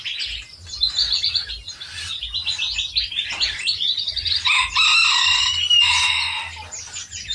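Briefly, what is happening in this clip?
Many small aviary songbirds chirping and twittering continuously.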